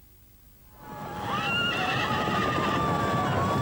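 About a second of silence, then horses neighing over a rising din of hooves and movement, the neighs drawn out and overlapping.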